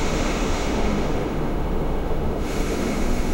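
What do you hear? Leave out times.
Slow, regular breathing close to the microphone.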